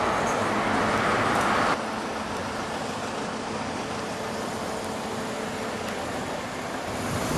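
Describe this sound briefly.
Road traffic at a town intersection: cars and vans passing, their tyre and engine noise swelling and fading several times, with two sudden drops in level.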